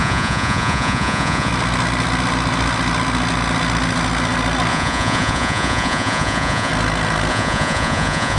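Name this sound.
tractor engine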